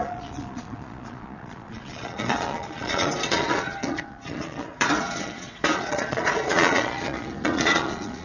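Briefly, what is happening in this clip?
A chair dragged over a patio in repeated strokes, its legs juddering and scraping in sputtering bursts that sound like diarrhea.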